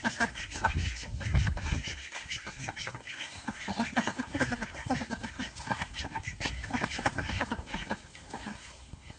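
A group of domestic ducks quacking while they splash and bathe in a small water-filled concrete tank.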